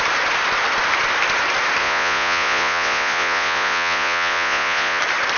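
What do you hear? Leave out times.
Large audience applauding: dense, steady clapping that starts abruptly.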